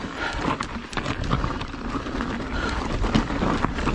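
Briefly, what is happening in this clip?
Mountain bike riding over a rocky dirt trail: a steady crunch and rattle of tyres and bike over dirt and stones.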